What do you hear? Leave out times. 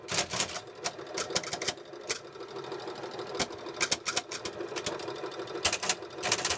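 Olivetti Lexikon 82 electric typewriter being typed on, its motor humming steadily under quick runs of key strikes.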